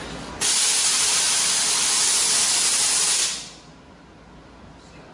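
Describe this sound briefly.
Nitrous oxide purge valve venting.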